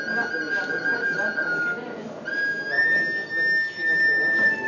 San Pedro La Laguna, Guatemala - Ramos